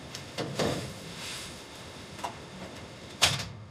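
Scattered light metallic clicks and taps from tools working on the truck's battery cable connections, with one sharper click about three and a half seconds in; the engine is not running.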